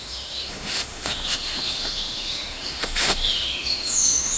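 Songbirds singing in short, stepped phrases, with several brief rustles and knocks from a trail camera being handled on its strap around a tree trunk. The loudest knock comes about three seconds in.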